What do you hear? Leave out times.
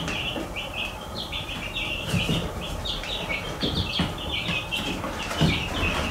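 A brood of young chicks peeping without pause, many short high calls overlapping, with scattered light clicks among them.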